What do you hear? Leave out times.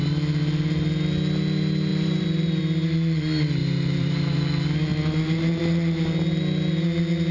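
Electric motors and propellers of an FPV multirotor drone in flight, heard through its onboard camera.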